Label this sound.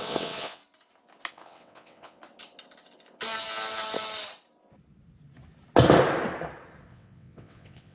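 cordless power tool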